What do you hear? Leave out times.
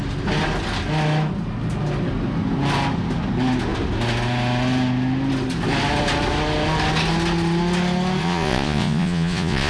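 Race car engine heard from inside the stripped cabin, rising and falling in pitch again and again as the driver accelerates, lifts and changes gear around a gravel dirt track. Frequent knocks and rattles from the car run through it.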